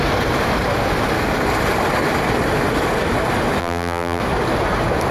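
Steady rushing of the flooded Elbe's fast current, mixed with wind on the microphone. The sound cuts out for an instant near the end.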